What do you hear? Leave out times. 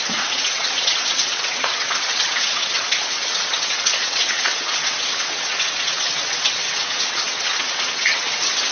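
Steady soft rain: an even high hiss with many scattered, sharp drop ticks close to the microphone.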